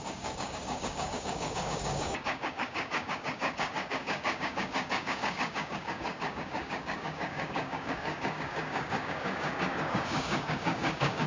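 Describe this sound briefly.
Steam locomotive hauling a passenger train, with a fast, even beat over a hiss.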